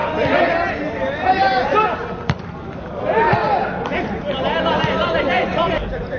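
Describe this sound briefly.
Players shouting over a football match.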